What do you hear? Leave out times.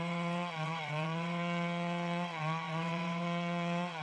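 Stihl MS 382 two-stroke chainsaw running at full throttle while cutting through wood.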